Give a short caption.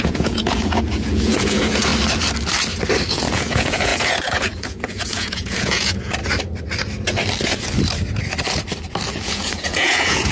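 A cardboard box being opened by hand: the seal sticker and tape peeled and torn.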